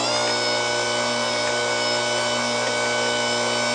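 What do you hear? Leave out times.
Bosch Compact Kitchen Machine's electric motor and beaters mixing milk into chocolate cake batter at low speed.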